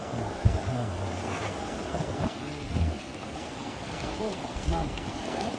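Fast ebb-tide current rushing steadily through a narrow mangrove creek, a continuous churning water noise. It is the strong outflow of a new-moon spring-tide ebb.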